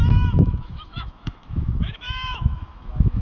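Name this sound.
calls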